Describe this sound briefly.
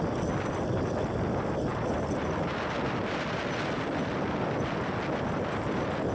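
Motorcycle engine running steadily while the bike is ridden, a continuous loud mechanical rush with no pauses.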